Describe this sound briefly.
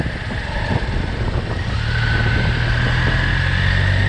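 Motorcycle engine running under way, its pitch rising as it pulls through a gear.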